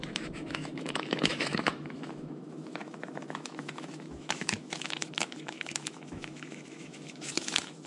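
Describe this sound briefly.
A packet of fish-fry breading mix being crinkled and torn open by hand.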